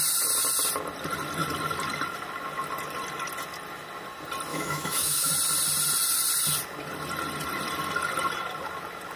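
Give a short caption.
Scuba regulator breathing heard underwater.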